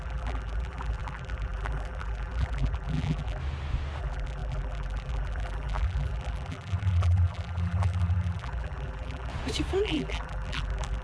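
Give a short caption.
Footsteps and rustling on a forest floor.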